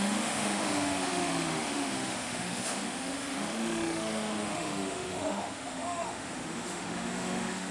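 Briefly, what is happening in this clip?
Traffic passing on a wet road: heavy trucks' diesel engines running under load on a steep climb, over tyre hiss.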